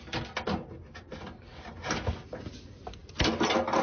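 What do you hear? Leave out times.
Cooking gear being handled: a run of small clicks and knocks.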